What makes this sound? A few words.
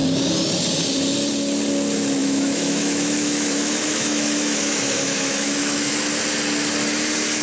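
tractor engine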